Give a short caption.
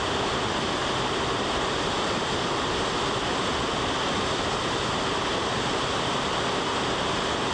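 Steady rush of airflow over a wing-mounted camera on an aerobatic biplane in flight, with the piston engine's low hum running steadily underneath.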